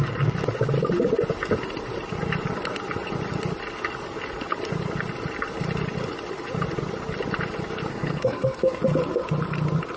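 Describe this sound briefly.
Underwater sound.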